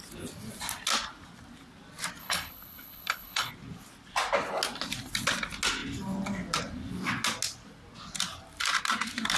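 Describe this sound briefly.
Irregular plastic clicks and snaps from a DPVR VR headset's shell and head strap being handled and pried apart during disassembly.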